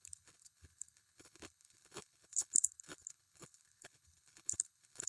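Slow, faint keystrokes on a computer keyboard, a few irregular key clicks with pauses between them, one of them louder a little before three seconds in.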